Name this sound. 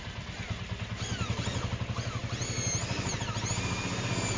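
electric drill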